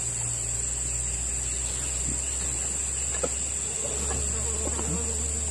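Insects trilling steadily in a high, unbroken drone, with a few faint ticks and rustles in the second half.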